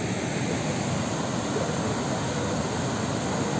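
Muddy floodwater pouring over a dam's overflow spillway and churning at its foot: a steady rush of water from a dam overflowing in flood.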